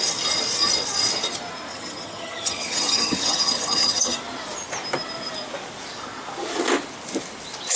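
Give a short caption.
Hand deburring tool scraping burrs off the top face of a Kawasaki 500 parallel-twin's aluminium cylinder block, in short spells of light metallic scraping with pauses between, so the block will seat better.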